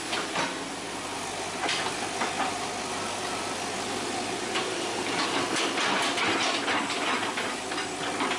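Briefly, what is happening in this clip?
Hitachi EX120 hydraulic excavator's diesel engine running under load, with repeated knocks and scraping as its steel bucket digs and pushes soil.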